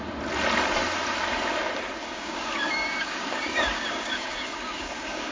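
Small waves washing onto a sandy beach, swelling and ebbing, with a few short bird chirps about two and a half to three and a half seconds in.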